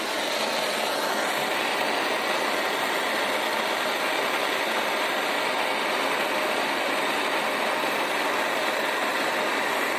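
Gas blowtorch flame running with a steady rushing hiss, played on an Anderson connector terminal to heat it until the solder fed into its cup melts.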